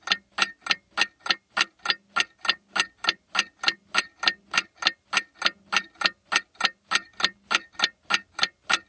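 Steady clock-like ticking, about four sharp ticks a second, keeping an even pace throughout.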